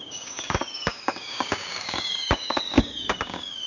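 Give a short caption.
Consumer fireworks cakes and shells firing.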